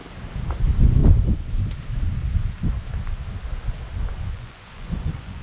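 Wind buffeting the microphone: an uneven low rumble that swells in a gust about half a second in, then eases.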